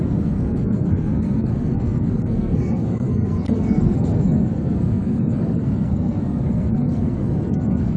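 Airliner cabin noise inside an Airbus A350-900: a steady low rumble of engines and air flow that holds even throughout.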